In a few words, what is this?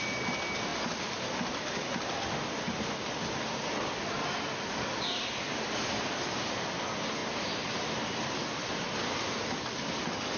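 production line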